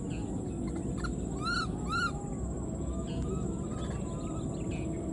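Baby macaque calling for its mother: two short, high-pitched arched cries about half a second apart, a little under two seconds in, with fainter calls around them, over steady low background noise.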